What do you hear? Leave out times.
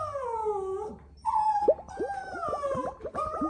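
Bichon frise whining and howling at a closed kitchen door it cannot open: a run of long falling whines.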